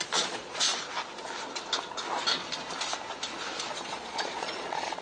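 NSU motorcycle being rolled down a metal ladder-style loading ramp: a string of knocks, clanks and rattles as the wheels drop over the ramp's rungs and the bike's loose parts shake, thinning out after about three seconds.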